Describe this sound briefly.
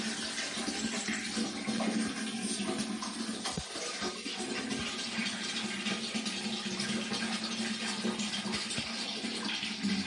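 Water running steadily from a tap, with a few small knocks.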